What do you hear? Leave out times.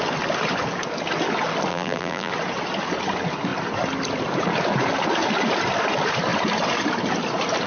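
Small sea waves breaking and washing onto the shore: a steady surf hiss that swells and eases.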